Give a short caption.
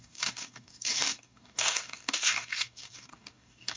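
Plastic and cardboard packaging of a lip balm three-pack being handled and opened: irregular crinkling and tearing in short bursts.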